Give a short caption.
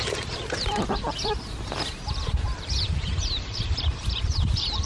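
Hens feeding on grass.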